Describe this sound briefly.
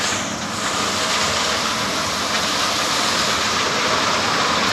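A maize thresher (corn sheller) running steadily under load, a continuous dense mechanical din as cobs are fed in and stripped of their kernels.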